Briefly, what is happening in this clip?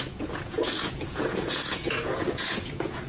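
A wine taster slurping and swishing a mouthful of red wine, drawing air through it in a series of about eight short, hissy sucks.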